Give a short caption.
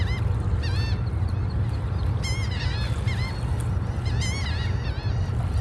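Gulls calling again and again, many short pitched cries, some overlapping, over a steady low rumble.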